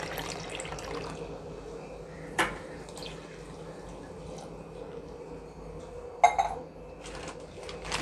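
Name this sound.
pouring water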